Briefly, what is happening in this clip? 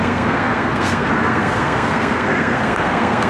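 Steady road traffic noise, an even wash of passing cars.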